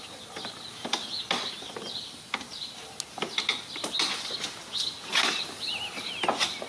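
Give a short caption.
Plastic grille and bumper trim of a 2009 Lincoln MKX clicking and snapping as the grille's retaining clips are pried loose by hand; sharp snaps come at irregular intervals.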